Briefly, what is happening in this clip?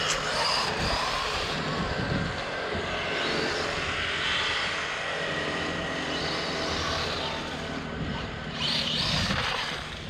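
HBX 16889 1/16-scale brushless RC monster truck driving on stone paving: its electric motor and drivetrain whir in repeated surges as the throttle is worked, with tyre noise on the stone.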